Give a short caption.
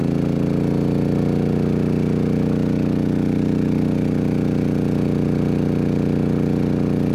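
MAXPEEDINGRODS MXR5500 inverter generator's engine running.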